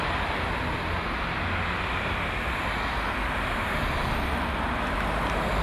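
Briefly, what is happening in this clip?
City street traffic: cars driving through an intersection, a steady wash of road noise.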